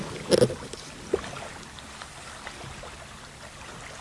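Steady wind noise and small waves lapping. A single sharp bang comes about half a second in, followed by a faint click.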